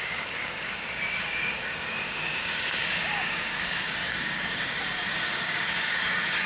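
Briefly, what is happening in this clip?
Air ambulance helicopter's turbine engine spooling up on the ground before takeoff.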